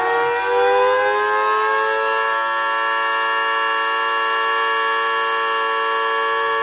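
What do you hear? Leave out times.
Mini 3D-printed replica of a Federal Signal Thunderbolt 1003 siren with a rotating horn, sounding.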